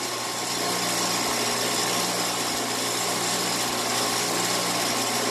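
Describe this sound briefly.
Bench grinder running, with a polycarbonate plastic mirror blank pressed against the spinning wheel to grind its edge down.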